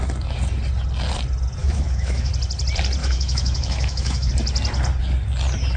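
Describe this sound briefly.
Hereford steers grazing close by, tearing off mouthfuls of fresh grass in short, irregular rips and chewing.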